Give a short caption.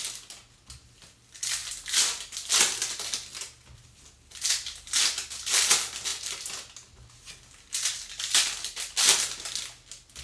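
Trading-card pack wrappers crinkling and cards being slid and flipped one over another in gloved hands: a long run of short, crisp rustles in clusters with brief pauses between.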